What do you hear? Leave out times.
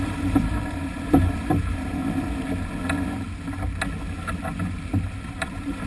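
Sailing yacht under way at speed, heeled over: steady rushing of water along the hull and bow wave, mixed with wind buffeting the microphone. Irregular knocks cut through.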